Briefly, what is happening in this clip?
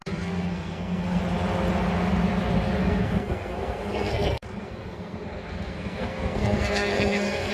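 Race car engines running on the circuit: a steady engine drone that swells and fades as cars pass.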